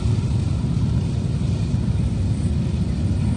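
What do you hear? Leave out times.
Freight train passing close by.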